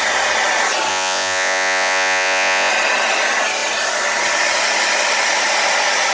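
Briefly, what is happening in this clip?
Hair dryer blowing steadily at close range, used to fan wet acrylic paint across a painted surface.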